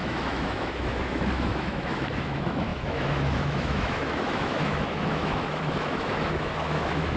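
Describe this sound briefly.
Small motorboat under way: its engine runs steadily, with water rushing and splashing along the hull and wind buffeting the microphone.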